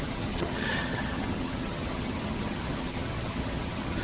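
A few faint computer mouse clicks, two close together about half a second in and one about three seconds in, over a low steady room hum.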